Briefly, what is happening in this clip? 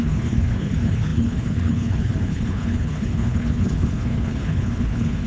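Steady low rumble and hum of a Boeing 787-9's cabin, heard from a window seat while the airliner stands on the apron.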